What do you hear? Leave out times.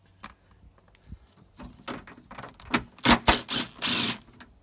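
Clicks, knocks and rattles of a metal wiper-motor bracket and its bolts being worked loose.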